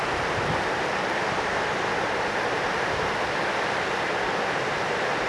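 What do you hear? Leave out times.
River water rushing steadily, with a few brief low thumps.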